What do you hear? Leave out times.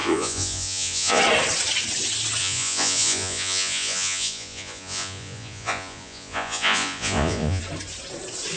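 Water running from a hose onto a tiled floor, with a steady hiss that swells and fades in long stretches. Through it come repeated knife strokes and knocks on a wooden cutting board as a large fish is filleted.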